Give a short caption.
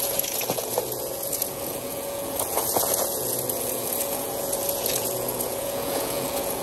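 Dyson DC14 upright vacuum cleaner running steadily over concrete, a steady motor whine over the rush of air, picking up fine dirt and fluff.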